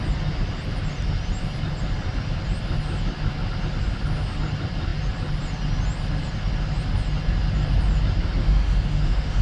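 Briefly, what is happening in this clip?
A home-built 3D printer printing: its radial blower fan gives a steady hum, and faint, high-pitched whines rise and fall over and over as the stepper motors move the print head.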